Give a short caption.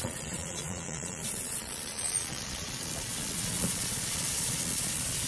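GWR 6400-class 0-6-0 pannier tank steam locomotive No. 6412 moving slowly past and away.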